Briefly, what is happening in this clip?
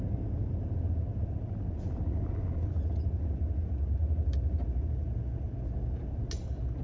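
Concrete mixer truck's diesel engine running steadily, a deep low rumble.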